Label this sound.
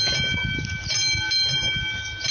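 crossing bell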